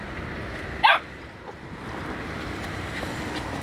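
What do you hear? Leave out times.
Puppy barking in short, sharp yaps.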